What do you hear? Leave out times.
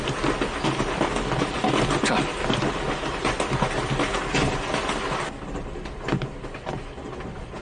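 Moving train's carriage running, a steady rumble with irregular rattles and knocks.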